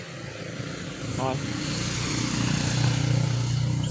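A passing motor vehicle's engine growing louder over the first three seconds, a low steady hum with a rush of noise above it.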